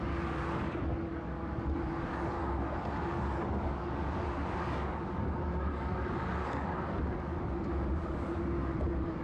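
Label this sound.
road traffic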